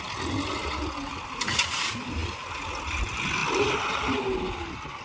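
Mahindra tractor with a front loader running as its hydraulic arm raises the bucket and tips a load of sand into a trolley, the sand pouring out with a rushing hiss near the end. A brief sharp hiss about one and a half seconds in.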